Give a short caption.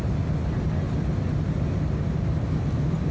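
Steady low rumble of engine and airflow noise heard inside the cabin of an Airbus A350 descending on approach, with a few faint clicks.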